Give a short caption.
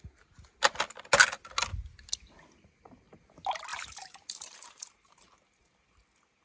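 Water splashing and dripping as small toy cars are dunked by hand into a clear plastic tub of water and lifted out, in several separate bursts with quiet gaps between.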